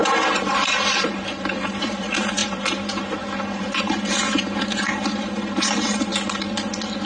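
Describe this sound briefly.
Close-up eating sounds: chopsticks clicking and scraping against a bowl of rice and chicken, with chewing, in many short irregular clicks.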